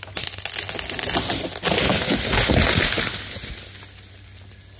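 A felled dead Virginia pine going over: cracking wood and snapping branches build to a loud, heavy crash about one and a half to two and a half seconds in as the trunk hits the forest floor, then die away.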